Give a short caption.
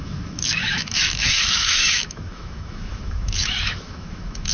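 Spinning reel being cranked in short spurts, its gears whirring.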